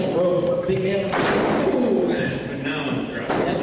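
A heavy body slamming onto a wrestling ring's canvas and boards after a dive off the top rope. A single loud crash about a second in rings on briefly in the hall.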